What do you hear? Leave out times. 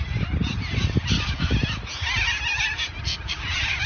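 A large flock of white cockatoos (corellas) calling together, a dense, continuous chorus of harsh screeches, with wind rumbling on the microphone.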